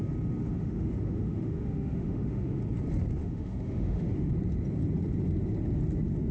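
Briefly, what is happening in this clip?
Steady, deep roar of engines and airflow inside the cabin of a Boeing 737-900 with its flaps extended on final approach. The roar carries on through touchdown into the landing roll, by which point the spoilers are raised.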